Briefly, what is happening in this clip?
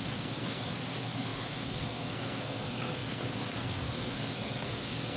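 Beef sizzling steadily on an electric grill pan, a constant hiss with a few faint pops.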